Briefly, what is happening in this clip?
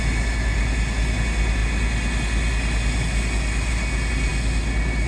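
Canadair CF-104D Starfighter's J79 turbojet running steadily on a ground run: loud, even jet noise with a steady high whine.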